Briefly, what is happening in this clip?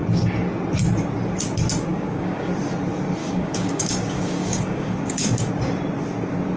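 Large tailor's shears cutting through three folded layers of fabric: a series of irregular snips and clicks.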